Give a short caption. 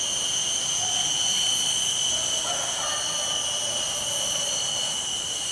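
Steady, high-pitched insect chorus of the forest, several shrill tones held without a break, with fainter wavering calls lower down.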